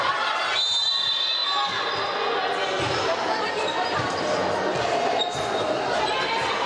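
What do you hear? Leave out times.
A basketball bouncing and dribbled on a hardwood gym floor amid players' shouts and voices, echoing in a large hall.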